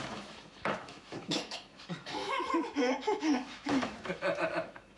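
Several men laughing, with three sharp knocks on the table: one at the start, one just under a second in and one about four seconds in.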